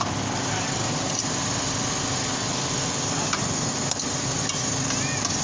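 Steady sizzle and hiss from a shawarma stand's vertical rotisserie broiler as chicken is carved off the spit. A few light clicks of metal tongs and knife against the steel tray sound over it.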